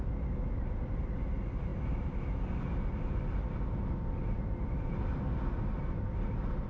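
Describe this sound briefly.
Semi truck driving at a steady speed: a constant low drone of engine and road noise, with a few faint steady whining tones above it.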